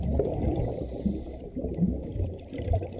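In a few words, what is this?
water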